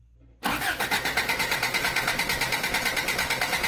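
Starter cranking the engine of a 1991 Toyota pickup with the ignition disabled, so it turns over without firing for a compression test. It gives an even, rhythmic pulsing that starts about half a second in and stops near the end.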